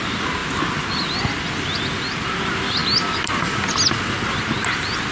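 Small birds chirping in short, rising and falling notes over a faint steady hiss of outdoor air. A few sharp clicks come a little past halfway.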